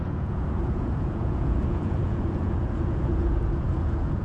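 Wind buffeting the microphone on open water: a steady low rumble, with a faint steady hum for a few seconds and a couple of light clicks.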